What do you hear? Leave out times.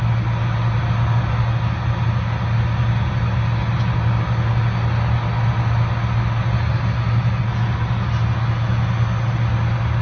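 A steady low hum throughout.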